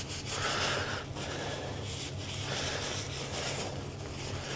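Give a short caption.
Paper towel rubbing and wiping over a hand plane's metal casting, a dry rustle of repeated strokes.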